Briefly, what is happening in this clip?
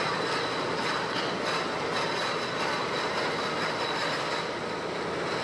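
Heel cutting machine running with a steady motor hum.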